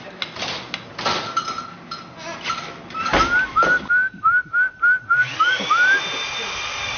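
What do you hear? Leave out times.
Wooden floor loom knocking and clacking as the weaver throws the shuttle and swings the beater.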